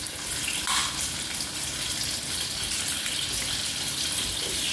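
Potatoes frying in oil in a pot, a steady sizzle, with one sharp knock of the stirring utensil against the pot about a second in.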